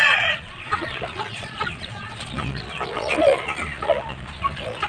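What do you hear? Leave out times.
Gamecock roosters crowing.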